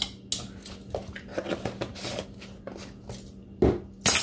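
Light clinks and taps of a glass spice jar and metal measuring spoons being handled on a countertop, with a sharper knock about four seconds in and a short rushing scrape just after it.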